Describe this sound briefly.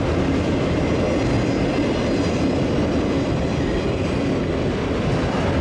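Freight train cars rolling past: a steady, continuous rumble of steel wheels on rail, unchanged in level throughout.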